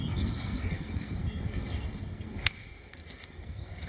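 Wind rumbling on the microphone in open country, with faint, distant, wavering animal calls. A single sharp click comes about two-thirds of the way through, and after it the rumble drops to a quieter level.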